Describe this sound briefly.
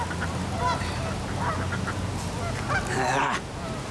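Geese honking repeatedly in short calls over a steady low rumble.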